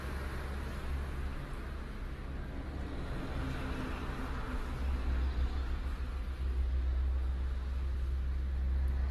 Ruifang, New Taipei City - ancient tunnel
Ruifang District, New Taipei City, Taiwan